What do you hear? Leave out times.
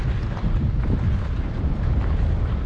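Wind buffeting the microphone in a steady low rumble, with a few faint clicks and rattles, while riding a bicycle along a dirt trail.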